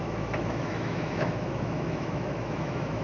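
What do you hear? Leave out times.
JCB backhoe loader's diesel engine running steadily as the backhoe digs, with a few sharp clanks from the arm and bucket.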